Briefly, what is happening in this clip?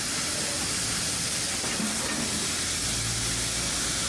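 Steady hiss of machinery in a workshop running an automatic screen-printing machine, with a few sharp knocks as table tennis table tops are laid down and lifted.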